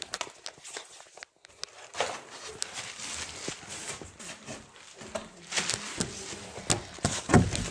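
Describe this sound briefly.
Bumps, rubs and rustles of a hand-held phone being carried and moved about.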